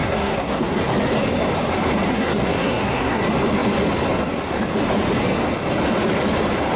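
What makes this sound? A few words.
freight train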